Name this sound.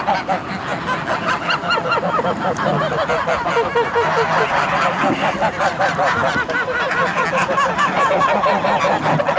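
goose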